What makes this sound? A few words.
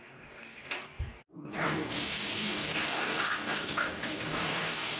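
running water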